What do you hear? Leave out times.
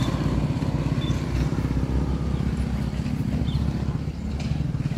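A small engine running steadily, a low even rumble.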